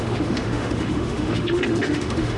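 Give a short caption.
Water pouring and gurgling out of an upturned drink can onto grass.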